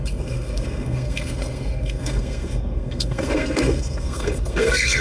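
Close-miked chewing and crunching on a fried chicken sandwich, with scattered sharp crunches, the loudest about two-thirds of the way in.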